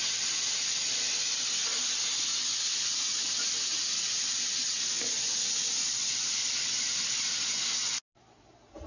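A yellow bath bomb fizzing as it is held under bath water: a steady hiss that cuts off suddenly near the end.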